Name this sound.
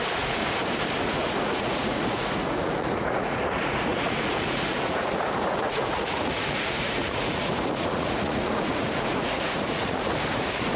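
ocean waves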